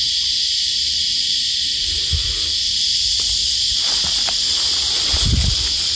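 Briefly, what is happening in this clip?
Steady high-pitched insect drone over trickling creek water, with scattered splashes and knocks in the water.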